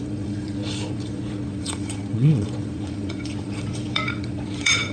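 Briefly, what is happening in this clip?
Eating at a table: scattered clicks and clinks of cutlery and dishes, with chewing, over a steady low hum.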